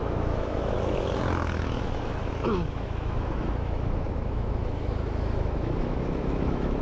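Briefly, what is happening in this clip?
Motorcycle riding sound at road speed: the engine running under steady, loud wind and road noise, its note shifting now and then.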